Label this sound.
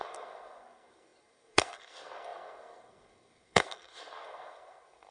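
pistol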